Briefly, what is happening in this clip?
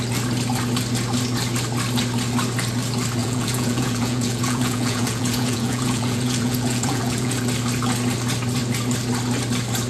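Washing machine running: a steady motor or pump hum under the noise of moving water.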